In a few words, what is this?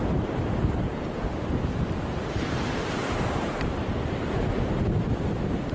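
surf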